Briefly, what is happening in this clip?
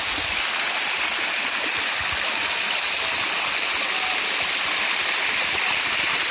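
Muddy rainwater runoff rushing down over rock slabs, a steady, even rush of water.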